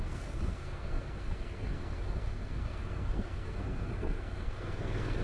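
Honda NC750X parallel-twin engine running steadily on the move, under a low, even wind rumble on the microphone.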